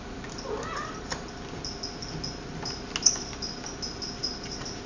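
A cat meows once, briefly, about a second in, among light clicks of a small screwdriver on a laptop's screen screws; the sharpest click comes a little past three seconds. A faint high whine runs through the second half.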